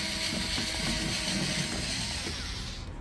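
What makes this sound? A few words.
electric screwdriver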